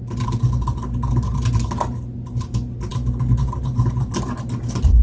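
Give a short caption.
Typing on a computer keyboard.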